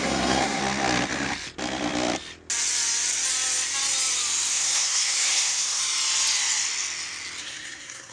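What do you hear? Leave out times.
A few knocks and handling sounds.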